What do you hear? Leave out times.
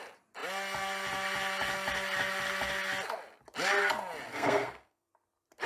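Electric stick blender running in thickening soap batter, a steady motor whine. It starts with a few short pulses.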